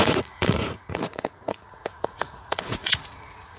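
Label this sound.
rooster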